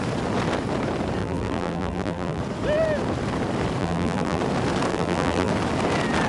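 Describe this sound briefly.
Wind rushing over the microphone together with the rumble of a Bolliger & Mabillard steel hyper coaster train running along the track at speed.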